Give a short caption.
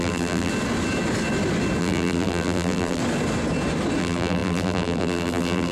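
Freight cars of a mixed manifest train (autoracks, coil cars, covered hoppers) rolling past close by: a steady rumble of steel wheels on rail with clickety-clack, and a faint steady high whine above it.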